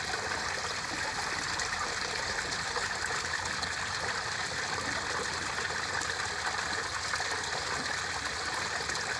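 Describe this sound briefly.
Water of a garden pond's small waterfall trickling and splashing steadily into the pond.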